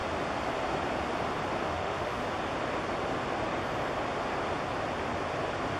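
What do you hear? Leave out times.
Shallow rocky river rushing over stones and rapids: a steady, unbroken rush of water.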